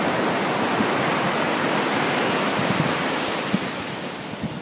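Ocean surf breaking on a sandy beach: a steady rushing wash that eases off near the end.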